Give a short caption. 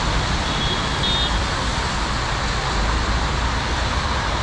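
Steady road traffic noise: an even hiss of passing cars over a low rumble, with no sudden loud crack standing out.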